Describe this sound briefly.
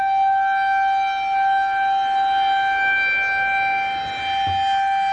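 Federal Signal 2001-SRNB rotating outdoor warning siren sounding a steady alert tone for a routine test: one unchanging pitch that swells and fades as the rotating horn sweeps toward and away.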